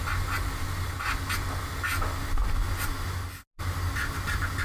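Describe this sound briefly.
Ink pen scratching on drawing paper in many short strokes, over a low steady hum.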